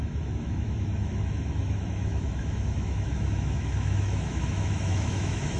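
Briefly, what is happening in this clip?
Freight train with diesel locomotives approaching and passing.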